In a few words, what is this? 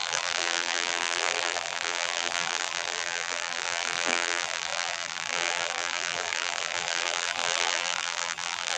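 river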